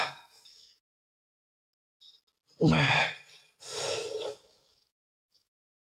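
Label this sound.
breathing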